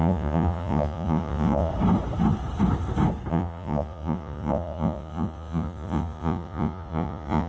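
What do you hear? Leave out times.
Steam locomotive working hard.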